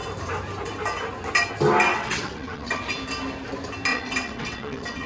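A pack of dogs eating from steel bowls: bowls clinking and knocking against the tiled floor in many small clicks, with a dog giving a brief louder vocal sound about one and a half seconds in.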